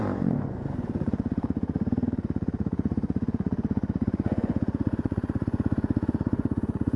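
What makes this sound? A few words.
motorcycle engine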